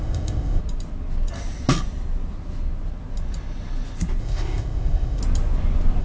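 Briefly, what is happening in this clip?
Scattered light clicking of a computer mouse and keyboard.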